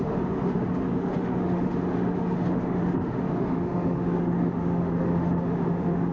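Airbus A320-214 cabin noise in cruise, heard from a window seat beside the engine: a steady, even rush of engine and airflow with a constant low hum.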